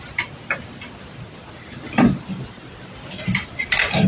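A few faint clicks and taps from hands working a wire into a plastic extension socket strip, the loudest about two seconds in.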